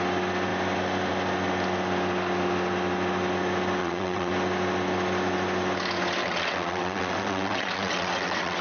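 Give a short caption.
Tractor-driven wood chipper running with a steady hum while scrub branches fed in by a crane grapple crack and splinter as they are chipped.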